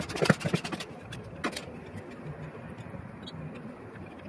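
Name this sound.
ratchet wrench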